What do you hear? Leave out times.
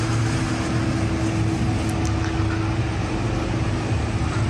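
Steady engine drone with a constant hum, unbroken throughout.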